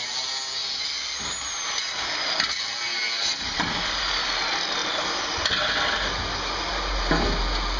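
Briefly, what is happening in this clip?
Power tools cutting steel on a van body: an angle grinder cuts through a steel frame rail, and later a reciprocating saw cuts through the sheet-metal roof pillar and rail.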